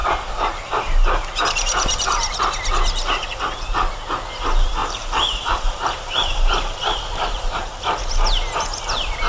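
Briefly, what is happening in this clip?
LNER B1 class two-cylinder 4-6-0 steam locomotive No. 61341 working a train slowly up a grade, with a steady, even rhythm of exhaust beats and a hiss of steam.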